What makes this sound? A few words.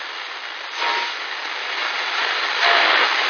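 static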